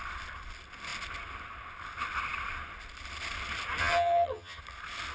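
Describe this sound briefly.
Skis hissing and swishing through deep powder snow.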